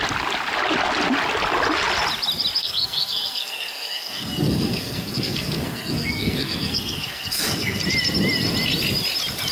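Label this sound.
outdoor ambience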